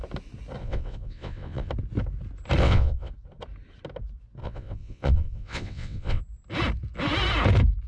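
DeWalt cordless drill-driver running in several short bursts as it drives in the screws that hold a replacement blower motor up under a Jeep Wrangler JK's dash, with small knocks of handling between the bursts.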